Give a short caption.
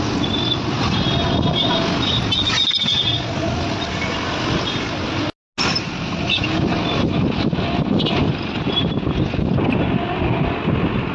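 Auto-rickshaw ride heard from inside the open cabin: its small engine running under steady road and traffic noise.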